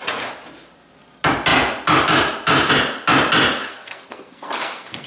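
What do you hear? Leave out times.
A hammer striking a steel flat bar to drive it under plywood nailed to cabinet tops.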